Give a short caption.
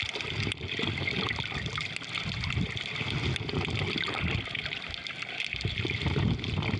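Underwater recording: water gurgling and sloshing around the camera.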